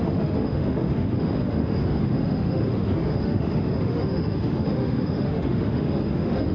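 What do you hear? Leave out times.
Steady wind rush on the microphone with the road noise of a vehicle driving at speed.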